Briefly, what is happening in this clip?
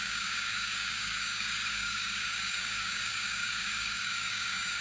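Diamond DA-40 NG light aircraft in flight: its turbo-diesel engine and propeller run at a constant power setting, a steady drone with several held tones and no change in pitch.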